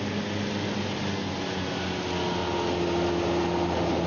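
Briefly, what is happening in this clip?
Small electric motor of a Faller Car System model tractor pulling a trailer.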